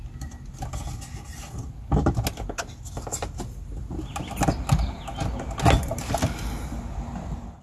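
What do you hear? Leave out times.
Plastic dashboard trim clicking and rattling as the FJ Cruiser's gauge pod and its cover are handled and unclipped from the dash: irregular sharp clicks.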